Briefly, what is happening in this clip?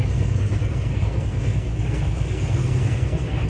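Steady low rumble and hum inside an Indian Railways passenger coach.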